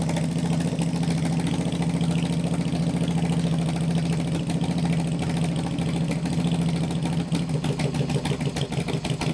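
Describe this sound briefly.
Harley-Davidson Shovelhead V-twin, just kick-started, running through open exhaust pipes.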